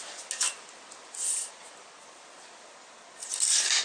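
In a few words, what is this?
hammer and anvil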